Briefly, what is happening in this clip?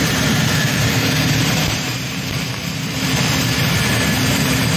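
Electric arc welding a circumferential seam on a pipe turned by a welding positioner.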